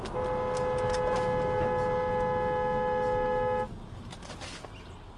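A car horn blown in one long steady blast of about three and a half seconds, starting about half a second in and cutting off suddenly, over steady road noise from the moving car.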